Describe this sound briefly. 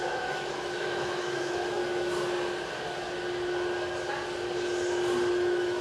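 Bottling line machinery running: a steady mechanical hum whose tone swells and fades in stretches, with a continual clatter of bottles on the conveyors.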